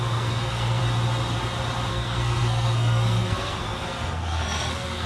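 DJI Phantom 4 quadcopter drone hovering, its propellers giving a steady hum made of several tones. The hum drops a little in pitch about two-thirds of the way in as the drone is repositioned.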